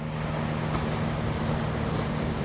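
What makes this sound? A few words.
jet engine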